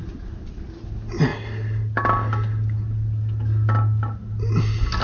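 Light metallic clinks and knocks as a jake brake housing is slid onto its studs and seated on a Caterpillar C12 cylinder head, several of them ringing briefly. A steady low hum runs underneath.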